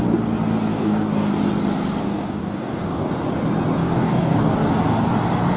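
Coach bus's diesel engine pulling through a tight uphill bend and passing close by, with a car going by just ahead of it. The engine's low hum is steady, slackening a little midway and strengthening again.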